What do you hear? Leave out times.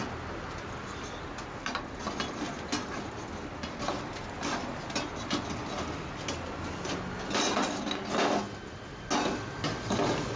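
Metal clinking and knocking as a brass alcohol stove, steel wire pot-support rods and a fuel bottle are handled and packed into a stainless steel windscreen ring, in irregular clusters of sharp knocks.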